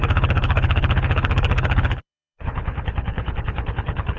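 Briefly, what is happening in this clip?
Fishing boat's engine running steadily under way, a fast even pulsing with a strong low drone.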